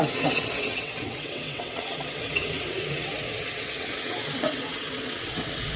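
Dry fusilli pasta tipped into a pressure cooker of sizzling tomato-and-pea masala, a few clicks of pasta and metal at the start. Steady frying sizzle as a spatula stirs it in.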